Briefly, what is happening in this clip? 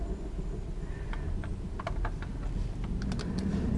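Scattered light clicks and taps as a stretched canvas is handled and shifted on plastic sheeting.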